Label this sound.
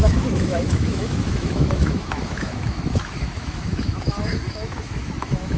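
car engine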